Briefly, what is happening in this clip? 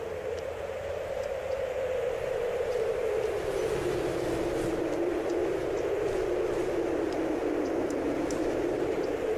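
A steady rushing noise, slowly rising and falling in pitch, over a low rumble.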